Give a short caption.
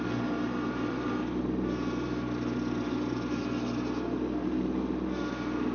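Kubota B2601 compact tractor's three-cylinder diesel engine running steadily under load while its front loader bucket digs into a stump's roots.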